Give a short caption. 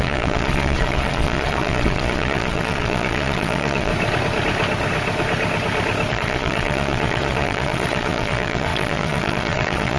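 Small boat's outboard motor idling steadily.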